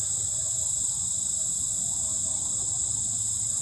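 A steady, high-pitched chorus of insects droning without a break, with a faint low hum underneath.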